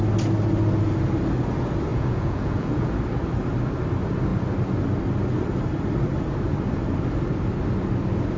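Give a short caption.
Car driving at freeway speed.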